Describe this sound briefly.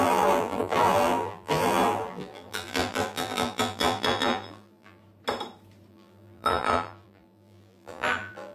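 Handheld stick blender blitzing chopped red pepper, cherry tomatoes, chilli and ginger in a tall jug into a chilli jam, run in several long bursts with brief stops. It is loud.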